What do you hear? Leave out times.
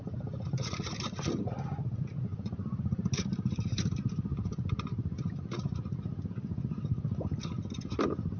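A steady low engine hum runs throughout. Short clicks and knocks come and go over it as fishing rods and line are handled on a bamboo raft.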